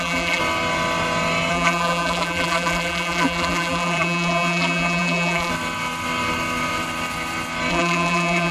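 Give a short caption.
Small planer-thicknesser running with a steady, whining motor tone while a sapele board is hand-fed across its cutter block for surface planing. The sound dips briefly several times.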